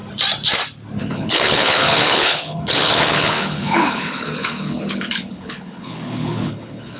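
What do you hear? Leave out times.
Workshop power tool running in short bursts: two brief ones.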